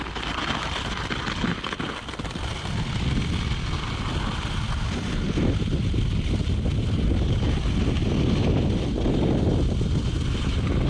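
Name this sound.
wind noise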